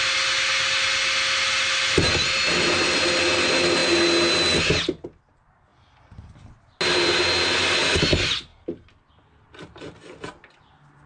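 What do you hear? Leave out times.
Cordless drill boring a hole through a wooden cabinet panel.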